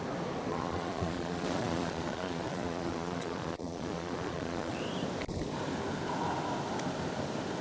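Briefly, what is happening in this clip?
Steady rush of water pouring through a spillway, a continuous even hiss with no pauses.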